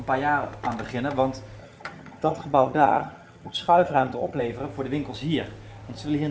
Wijk C, Utrecht, Niederlande - future plans
someone explaining the plans for the development of the inner city of utrecht to students in an information center
Utrecht, The Netherlands, 7 May